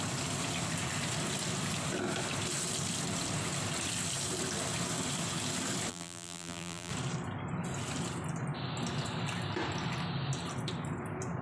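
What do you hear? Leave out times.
Kitchen tap running into a stainless steel sink as a fish is rinsed under the stream, with two short knocks.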